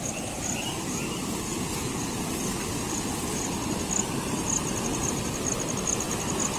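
An insect chirping in a steady series of short, high pulses, over a low, even rush of water flowing across a flooded crossing.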